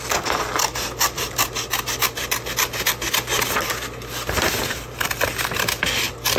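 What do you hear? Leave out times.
Scissors cutting paper: runs of short, quick snips with brief pauses as a drawing is cut out along its outline.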